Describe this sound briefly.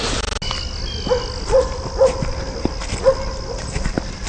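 Dog barking in the distance.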